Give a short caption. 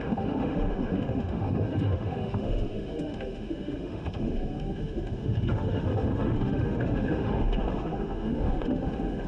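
Scuba diver's regulator breathing underwater.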